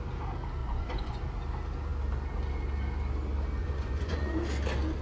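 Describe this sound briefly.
Heavy diesel engines of dump trucks running steadily while the trucks tip sand from raised beds.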